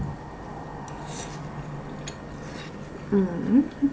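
A person chewing a mouthful of spaghetti, with a few brief soft wet mouth clicks and smacks.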